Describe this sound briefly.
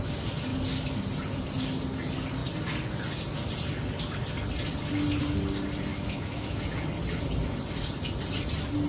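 Water running from a sink tap and splashing over bare feet as they are rinsed at the sink.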